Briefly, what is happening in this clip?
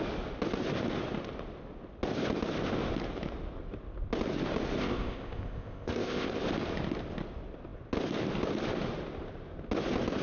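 CE Category 3 combination Roman candle firing a long run of shots.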